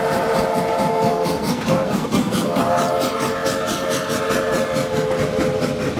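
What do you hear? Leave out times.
Steam locomotive #14 working with a steady beat of exhaust chuffs, its whistle sounding three long blasts, the last the longest.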